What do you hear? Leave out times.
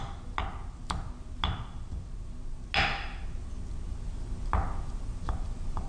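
About a dozen sharp, unevenly spaced knocks of a kitchen utensil striking a hard surface, each with a brief ring.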